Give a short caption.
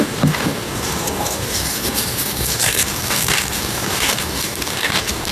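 Bare hands digging into and squeezing a bowl of powdered gym chalk mixed with cornstarch and chunk chalk. The result is soft crunching and crumbling, with irregular sharp crackles as the lumps break apart.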